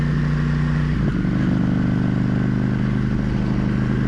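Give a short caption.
Ducati Panigale V4S's 1103 cc V4 engine under way.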